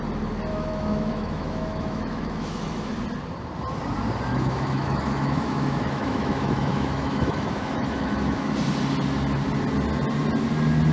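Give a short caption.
ScotRail Class 170 Turbostar diesel multiple unit running its engines as it pulls out past the platform, the engine note growing louder and climbing.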